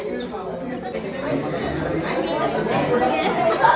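Several people talking over one another: indistinct party chatter.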